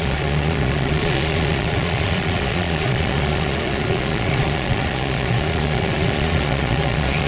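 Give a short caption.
Steady low hum of distant city traffic.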